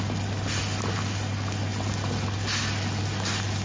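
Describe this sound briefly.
Seafood broth boiling hard in a pot: a steady bubbling patter with a few sharp clicks or splashes scattered through it. A steady low hum runs underneath.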